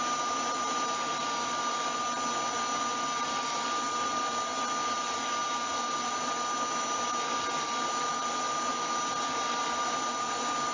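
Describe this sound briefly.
Electric drive of a machined-aluminium scale model CAT D6 crawler, its motor and gearing running at a steady speed with a constant whine.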